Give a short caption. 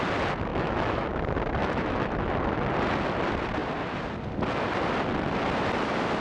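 Steady wind rushing over the microphone during a tandem parachute descent under an open canopy.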